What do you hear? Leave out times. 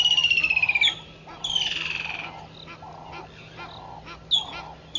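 Blacksmith lapwings calling: short, sharp metallic notes mixed with longer harsh calls that fall in pitch.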